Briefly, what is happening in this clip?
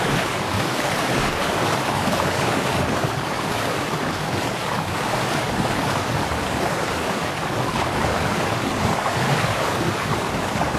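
Water rushing along the hull of a sailing yacht under way, mixed with wind on the microphone.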